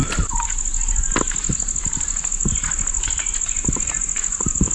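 Irregular scrapes, rubs and knocks of a person climbing down a jackfruit tree trunk, hands, feet and sarong against the bark, over a steady high-pitched insect drone.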